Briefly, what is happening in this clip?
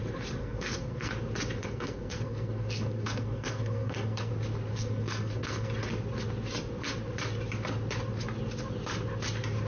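A deck of tarot cards shuffled by hand, overhand.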